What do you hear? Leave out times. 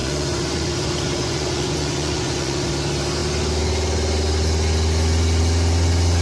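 Long-tail boat engine running steadily.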